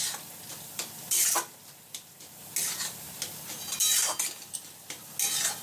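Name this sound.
spatula and pan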